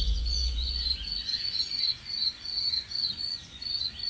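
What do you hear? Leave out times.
Crickets chirping in a steady, rapid high pulse.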